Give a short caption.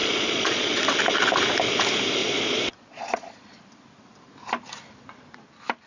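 Campsite cooking sounds in short cut-together clips.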